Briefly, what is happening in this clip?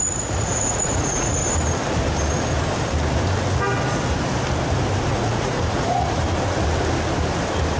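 Steady rain falling on a street, with vehicles driving through the wet.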